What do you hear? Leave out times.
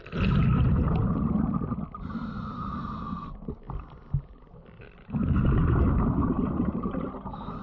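Scuba breathing through a regulator underwater.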